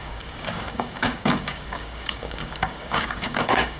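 Plastic top case of a white late-2006 MacBook clicking and knocking against the chassis as it is handled and set back down: a scatter of sharp clicks, thickest and loudest near the end.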